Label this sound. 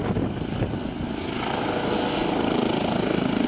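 helicopter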